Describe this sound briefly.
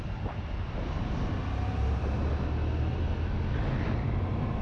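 Motorbike engine running steadily with wind rushing over the handlebar-mounted microphone while riding in city traffic.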